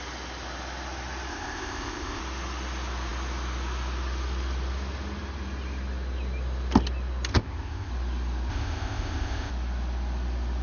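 1997 Ford Thunderbird idling steadily. About six and a half seconds in, two sharp clicks about half a second apart, as its driver's door is unlatched and opened.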